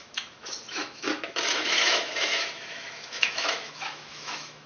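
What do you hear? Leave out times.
Eating and table sounds: scattered clicks and clinks of food and tableware being handled.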